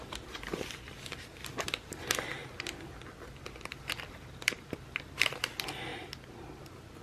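Paper sticker sheet crinkling and clicking as stickers that won't come up are picked at and peeled. Sharp little clicks and short rustles come thick through most of it and thin out near the end.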